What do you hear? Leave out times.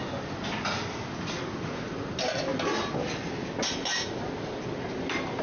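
Restaurant kitchen clatter: scattered clinks and knocks of metal spoons and utensils against porcelain plates and pans, some ringing briefly, over a steady background noise.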